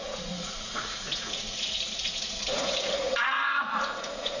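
Kitchen faucet running a steady stream of water into a stainless steel sink, with a man's mouth under the stream to rinse it out. About three and a half seconds in, there is a brief vocal sound from him.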